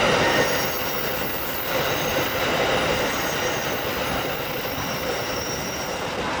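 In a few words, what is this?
freight train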